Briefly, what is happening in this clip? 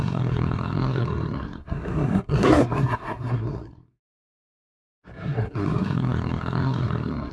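A wolf growling low and continuously.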